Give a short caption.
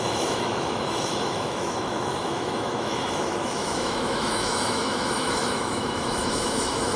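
Aircraft engine running steadily at close range: a loud, unbroken rushing noise with a few steady high tones.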